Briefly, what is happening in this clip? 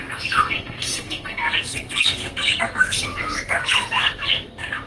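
Pet budgerigar chattering and warbling in a steady run of quick chirps and squawks.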